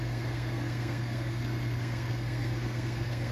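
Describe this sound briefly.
KitchenAid washing machine running, a steady motor hum that holds even without pauses or changes.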